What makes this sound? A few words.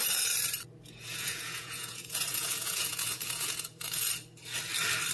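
lentils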